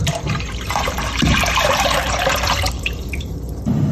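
Water moving and dripping in a stainless steel stockpot, with a couple of light knocks. Just before the end a steady low rushing sound starts as the pot of water steams on the stove.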